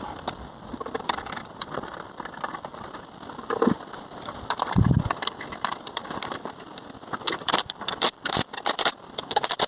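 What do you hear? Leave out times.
Scattered light knocks and clicks as hoses and fittings on a Rover V8 engine are handled.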